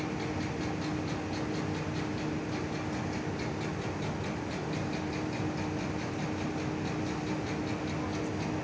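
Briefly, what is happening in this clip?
Steady mechanical hum and rumble with a held low tone, unchanging throughout.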